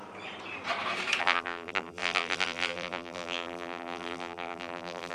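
Birds calling: two bursts of sharp, harsh chirps, about a second apart, over steady background noise.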